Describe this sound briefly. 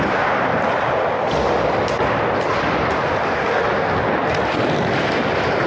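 Skateboard wheels rolling around a skatepark bowl, a steady loud rumble with a few light clacks.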